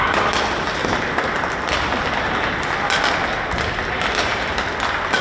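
Clapping from spectators at the end of a badminton rally, with a player's shout at the very start and a few scattered sharp taps on the court.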